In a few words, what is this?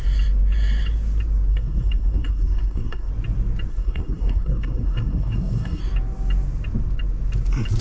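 turn signal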